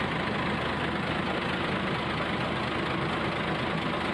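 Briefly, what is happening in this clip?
Heavy diesel engine running steadily at idle.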